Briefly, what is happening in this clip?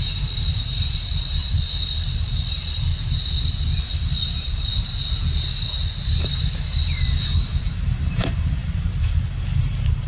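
Outdoor forest ambience: a steady low rumble on the microphone under faint, steady, high insect calls.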